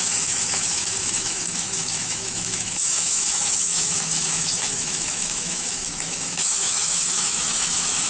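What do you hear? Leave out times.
Bitter gourd and egg fritter mixture frying in hot mustard oil in a kadai.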